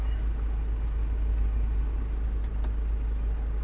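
The SsangYong Korando's diesel engine idling, a steady low rumble heard inside the cabin, with the climate-control fan blowing air. Two faint clicks come near three seconds in.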